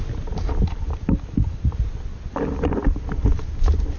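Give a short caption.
Wind buffeting the microphone as a steady low rumble, with scattered short knocks and rustles of soil and the find being handled.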